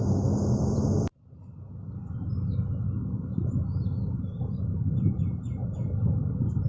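Low, steady rumble of a diesel locomotive idling, with a high hiss. About a second in, the sound cuts out abruptly and then fades back up as a low rumble with birds chirping over it.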